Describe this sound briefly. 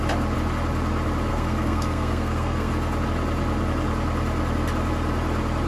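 Bobcat T180 compact track loader's diesel engine idling steadily, with a few faint clicks over the top.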